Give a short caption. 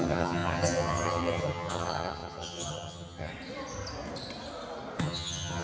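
Indistinct chatter of players in a large gym hall, with occasional thuds of a ball bouncing on the hardwood floor.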